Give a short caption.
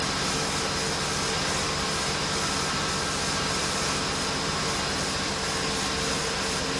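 Amtrak Empire Builder's diesel locomotives running steadily as the train starts to pull out.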